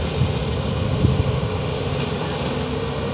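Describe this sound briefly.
Heavy diesel engines of Tata Hitachi hydraulic excavators and a Volvo 460 mining tipper running steadily while the excavators load coal, a constant drone with a few brief thumps.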